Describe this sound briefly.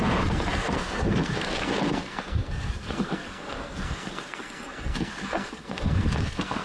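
Mountain bike riding down a rocky, leaf-covered dirt trail, heard from a handlebar-mounted camera: wind buffeting the microphone, tyres crunching over stones and leaves, and the bike rattling over bumps.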